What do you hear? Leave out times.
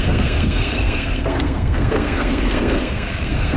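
Wind buffeting an action camera's microphone as a mountain bike rides fast down a dirt trail, with a steady low rumble from the ride.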